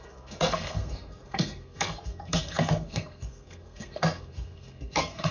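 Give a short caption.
Metal spoon stirring chicken pieces through a thick yogurt marinade in a stainless steel bowl, scraping and clinking against the bowl in irregular strokes.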